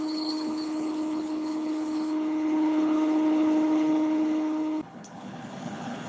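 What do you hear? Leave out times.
Bench grinder running with a steady hum while the steel blade of a broken döner knife is ground on its stone wheel, the grinding hiss coming and going as the blade is pressed on and lifted off.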